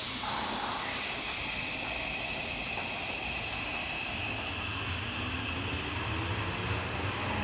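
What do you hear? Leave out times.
Tokyo Metro Marunouchi Line 2000-series subway train pulling out of the station.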